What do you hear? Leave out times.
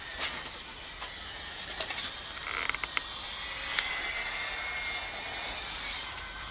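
Small electric 1/18-scale RC rally car's motor and gears whining, the pitch rising and falling as it speeds up and slows through the corners, over a steady low rumble.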